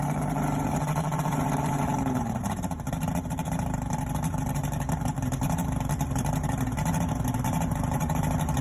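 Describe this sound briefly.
Outboard motor with its cowling off, running on a flushing hose.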